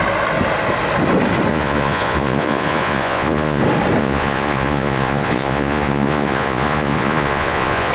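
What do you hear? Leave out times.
JCB backhoe loader's diesel engine running under varying load as the machine works, with a few sharp knocks.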